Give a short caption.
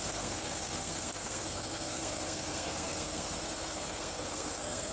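Mahindra 275 DI TU XP Plus tractor's three-cylinder diesel engine running steadily under load, pulling a cultivator through the soil.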